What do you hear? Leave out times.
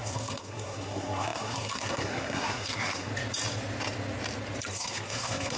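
Ice cubes in an ice chest clinking and scraping against one another as they are stirred by hand, many sharp clicks over a steady low hum.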